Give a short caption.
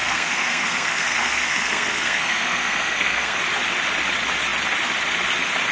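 Small waterfall spilling over a rock ledge into a shallow pool: a steady rush and splash of falling water.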